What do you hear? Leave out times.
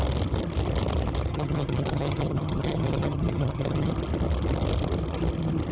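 Steady rumble of wind on the microphone and tyres on gravel while travelling fast along a dirt track, with no clear pauses.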